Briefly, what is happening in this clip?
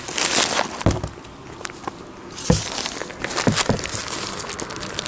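Rustling and crinkling handling noise from the recording phone being moved about, with a few sharp knocks.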